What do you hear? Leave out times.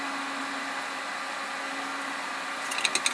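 Scattered sharp metallic clanks and taps of hand tools and parts against the underside of a van.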